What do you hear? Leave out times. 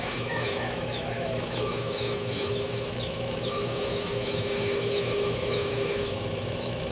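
Power tool working wood: a steady motor whine under a loud, rough hiss that comes and goes as the tool is pressed to the wood.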